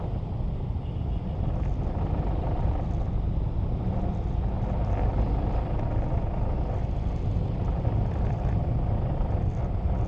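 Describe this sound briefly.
Motorcycle engine running with a continuous low rumble while riding slowly through congested traffic, with cars and other motorbikes close around.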